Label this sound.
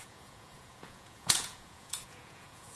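wiring work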